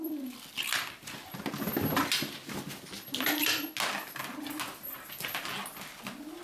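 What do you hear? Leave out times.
American Curl kitten making low, owl-like hooting growls while it holds a toy.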